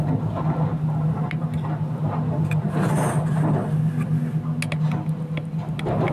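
SANY SY225 hydraulic excavator's diesel engine running steadily while its bucket digs into broken rock, with a few sharp clacks of stone on steel and a louder scraping rush about two and a half seconds in.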